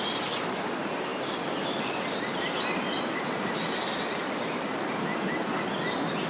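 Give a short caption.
Small birds chirping and twittering on and off throughout, over a steady hiss of outdoor background noise.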